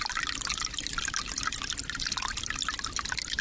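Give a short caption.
Shallow stream running over its bed, a steady babble made of many small splashes and drips.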